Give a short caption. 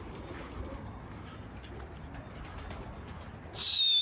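Domestic pigeons cooing as the flock takes off from a rooftop loft. Two loud whistles cut through.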